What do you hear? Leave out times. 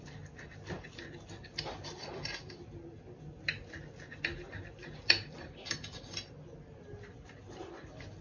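Knife cutting through a crisp pan-fried leek fritter on a ceramic plate: faint, irregular crunching and scraping.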